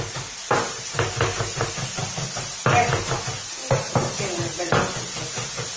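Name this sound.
knife chopping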